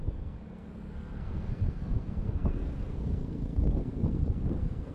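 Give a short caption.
Wind buffeting the microphone on a moving bicycle, an uneven low rumble, mixed with motorbike and car traffic passing close by.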